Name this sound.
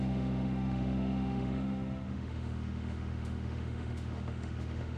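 tractor engine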